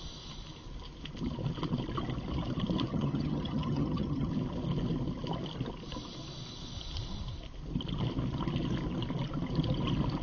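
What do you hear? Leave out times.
Scuba diver breathing through a regulator underwater.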